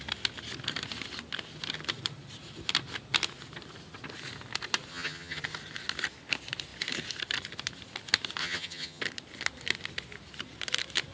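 A sheet of paper being folded and creased by hand into a small packet: irregular crinkling and crackling with quick sharp creasing clicks.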